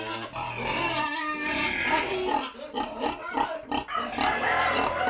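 Hungry pigs squealing and grunting in their pen, calling for feed at feeding time: overlapping cries that rise and fall in pitch.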